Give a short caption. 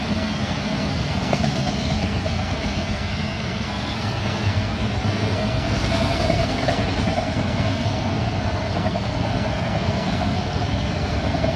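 Florida East Coast Railway freight train's autorack cars rolling past at speed: a steady, loud rumble and rattle of steel wheels on the rails.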